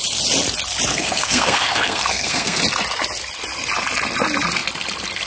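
Shallow gravel-bed stream trickling steadily, with a few footsteps on the gravel bank.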